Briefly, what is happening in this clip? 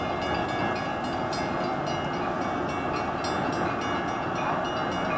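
Metra commuter train approaching with its cab car leading: a steady running noise from the train, with a few faint high tones above it.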